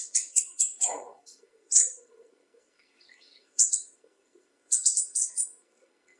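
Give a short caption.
Caged bananaquit (sibite) singing in quick runs of short, very high-pitched notes.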